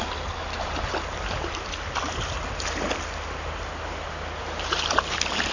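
Hooked rainbow trout splashing and thrashing at the surface of a shallow creek while being played in, several brief splashes with the loudest near the end. Under them runs the steady wash of the creek with a low wind rumble on the microphone.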